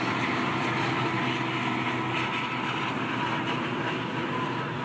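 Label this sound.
freight train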